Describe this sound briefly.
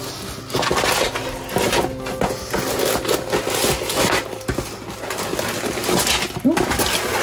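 Plastic-covered diamond painting canvas crinkling and rustling as it is unrolled and handled. The sound comes in irregular bursts.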